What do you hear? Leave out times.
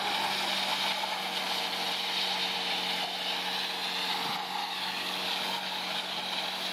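Geo Tracker's four-cylinder engine held at high revs through a burnout, spinning the rear tyres.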